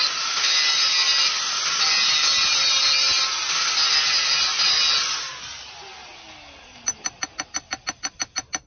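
Angle grinder with a thin disc grinding a steel block, steady for about six seconds, then switched off and spinning down with a falling whine. Near the end comes a fast even run of sharp clicks, about ten a second, lasting about two seconds.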